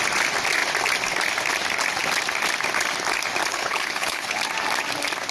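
Audience applauding: dense, continuous clapping from a large crowd, easing slightly toward the end.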